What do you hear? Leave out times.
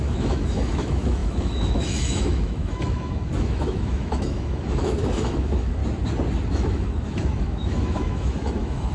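New York City Subway R143 train passing close by on an elevated steel structure: a steady rumble of wheels on rails, with rail-joint clicking and a few brief, faint wheel squeals.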